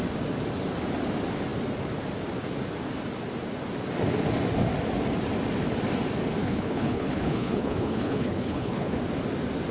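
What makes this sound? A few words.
rushing noise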